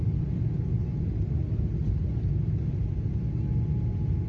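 Jet airliner's turbofan engines at takeoff thrust on the takeoff roll, heard inside the cabin as a loud, steady, low rumble.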